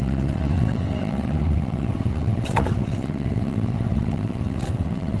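Small engine running steadily with a low, even throb. There is one sharp click about two and a half seconds in.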